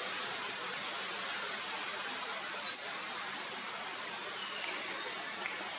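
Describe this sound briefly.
Steady high-pitched insect drone over forest ambience.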